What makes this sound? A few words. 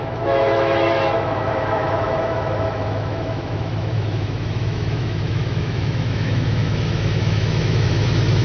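train horn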